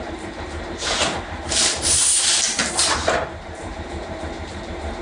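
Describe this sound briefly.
1970 Heidelberg Windmill platen letterpress running with a steady mechanical rumble and clatter, making trial impressions without ink during make-ready.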